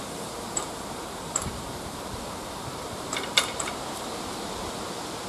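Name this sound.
ambient noise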